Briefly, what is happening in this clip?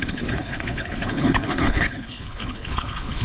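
Low rumbling handling noise and rustle of a rain-jacket sleeve against the camera, with irregular sharp clicks, while a Penn spinning reel is cranked to retrieve the line.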